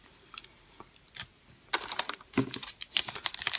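Foil trading-card pack wrapper crinkling as it is handled, starting about two seconds in after a near-quiet start with a couple of faint clicks.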